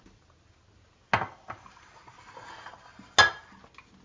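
Glassware clinking twice, about two seconds apart, the second knock the louder: a drinking glass knocking against a glass graduated cylinder or the stone counter while red cabbage indicator is poured into the cylinder.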